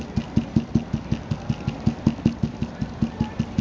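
Stencil brush pounced up and down on a stencil laid over felt: quick, even dabbing taps, about five a second.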